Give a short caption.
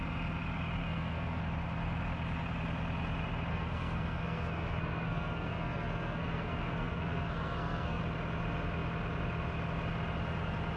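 1983 Fendt Farmer 309 LS tractor's 4.2-litre four-cylinder diesel running steadily under load while pulling a two-furrow Kverneland mounted plough through the soil.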